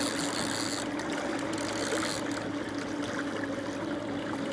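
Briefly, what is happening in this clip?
Boat engine running steadily at trolling speed as a constant low hum, with water washing along the hull.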